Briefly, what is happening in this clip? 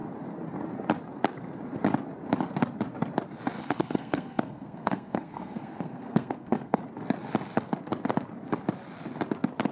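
Fireworks display.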